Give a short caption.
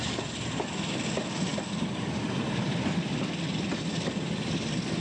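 A locomotive-hauled train heard from an open coach window, with a Class 47 diesel's Sulzer engine working and steady wheel-on-rail and wind noise.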